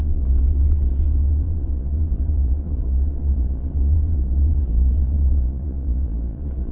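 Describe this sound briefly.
A car driving in traffic, with a steady low rumble of road and engine noise. A few sharp clicks cut through it.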